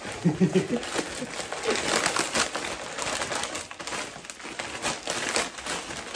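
Plastic courier mailer bag crinkling and tearing as it is ripped open by hand, followed by a paper envelope rustling as it is pulled out and opened. A short voiced sound, like a laugh, comes about half a second in.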